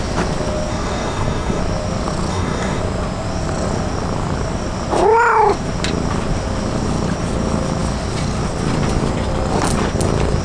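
Domestic cat meowing three times: near the start, about five and a half seconds in, and near the end. Each is a short call that rises and falls in pitch, over a steady low background noise.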